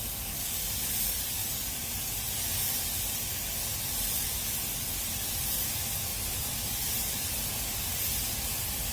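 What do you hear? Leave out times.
Compressed-air paint spray gun hissing steadily as it lays clear coat over a car panel.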